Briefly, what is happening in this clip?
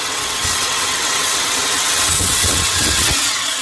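Bosch GKS 140 circular saw starting up and cutting a 45-degree bevel through a wooden board, the blade running loud and steady through the wood.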